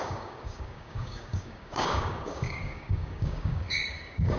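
Badminton rally: sharp cracks of a racket striking the shuttlecock about two seconds in and again near the end, with short squeaks of shoes on the court floor and the thud of footsteps, echoing in a large hall.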